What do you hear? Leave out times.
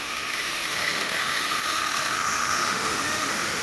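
Marx 999 tin toy steam locomotive running forward on tinplate track, pulling a long train of tin lithographed cars.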